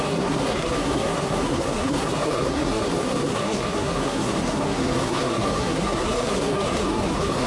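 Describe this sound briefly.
Large-hall ambience picked up through table microphones: a steady hum with a faint steady tone and indistinct murmur.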